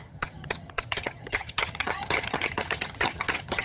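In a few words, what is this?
clapping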